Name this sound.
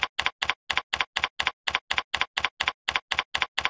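keyboard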